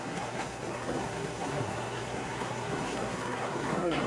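Bag filling and sealing line machinery running: a steady mechanical clatter over a low hum, with a few sharp clicks about half a second in.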